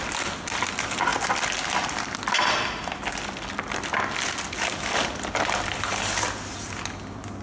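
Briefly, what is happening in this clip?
Clear plastic packaging film crinkling and crackling in irregular bursts as hands pull and handle it around a flat-packed stool's parts.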